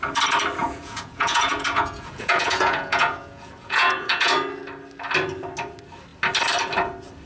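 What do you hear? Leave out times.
Hand socket ratchet clicking in repeated quick runs, with short pauses between them, as the nuts on a U-bolt exhaust clamp are tightened down.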